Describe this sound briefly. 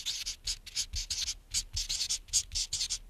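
Felt-tip marker scribbling on a whiteboard in quick, scratchy strokes.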